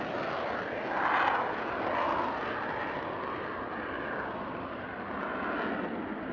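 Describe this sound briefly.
Twin J79 turbojets of an F-4EJ Kai Phantom II at takeoff.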